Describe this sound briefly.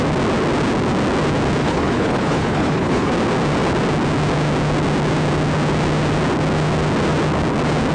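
Loud, steady wind and road noise from a vehicle cruising at highway speed, with a low engine drone that comes and goes.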